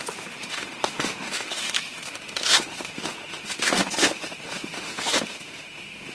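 Clear plastic rain-cover sheet crinkling as it is pulled about, with Velcro fastenings ripping apart in a few short, irregular tears as the skirt is stripped off the cargo bike's frame.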